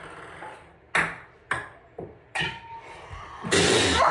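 Ping pong ball bouncing on a hard surface: four sharp taps, coming quicker as it settles. Near the end, a loud breathy rush of noise.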